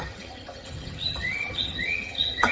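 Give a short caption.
Kitchenware clinking.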